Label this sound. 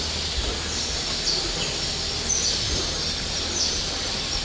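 bird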